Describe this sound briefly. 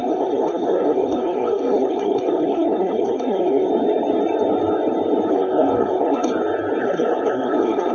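Steady, even background noise, a constant rush with no rhythm or change, and a few faint light clicks.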